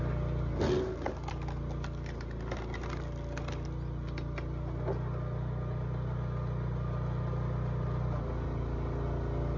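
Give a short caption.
Small gas engine of a hydraulic log splitter running steadily.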